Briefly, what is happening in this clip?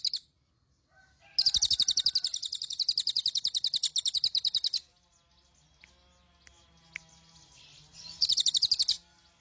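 Crested jay (cililin) calling in loud, high, rapid rattling trills.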